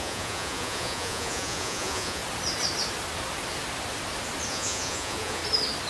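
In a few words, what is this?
outdoor ambience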